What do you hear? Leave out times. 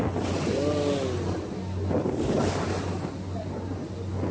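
A motor boat's engine runs with a steady low hum, under wind buffeting the microphone and water rushing along the hull.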